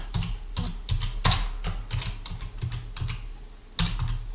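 Typing on a computer keyboard: a quick run of irregular keystrokes, about three to four a second.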